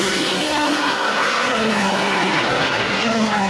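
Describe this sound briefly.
GT3 race cars passing one after another at speed, several engines running at high revs at once. Each car's note falls in pitch as it goes by.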